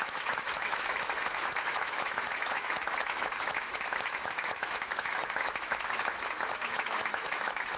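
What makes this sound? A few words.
audience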